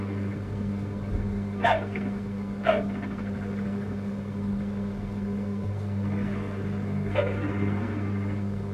World Listen Today My Kitchen No Longer Tomorrow
wld, world listening day